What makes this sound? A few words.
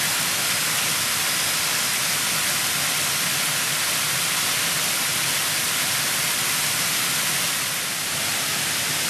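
background noise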